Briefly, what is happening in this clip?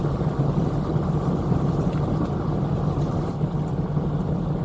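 Steady low engine hum of an idling vehicle, heard from inside the car's cabin.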